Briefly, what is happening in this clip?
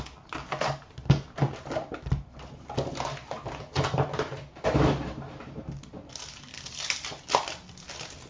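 A sealed box of hockey trading cards being unwrapped and its foil packs torn open and the cards handled.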